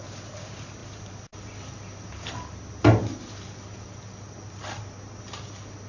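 Pumpkin shoots tipped from a plastic colander into a pot of boiling broth: a few faint, soft knocks and rustles, the loudest about halfway through.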